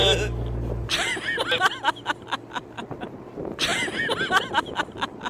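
A loud steady low hum that cuts off about half a second in, followed by two short bouts of snickering laughter.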